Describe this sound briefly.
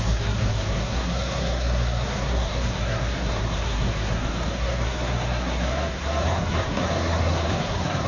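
Tractor diesel engine running hard under heavy load, straining against an overloaded sugarcane trolley that it cannot pull up a ramp.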